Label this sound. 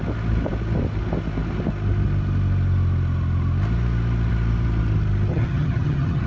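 motorcycle engine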